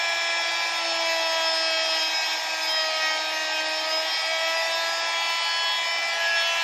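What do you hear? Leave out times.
Electric cast saw running.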